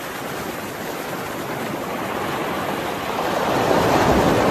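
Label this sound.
ocean waves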